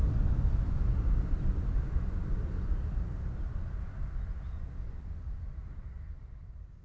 Rogerville, France - The trucks road
Walking to the Normandie bridge, we had to walk along this road. This is an enormous road intended for trucks. There's one car for twenty trucks. Recording of this 'mad road' !
21 July 2016, ~08:00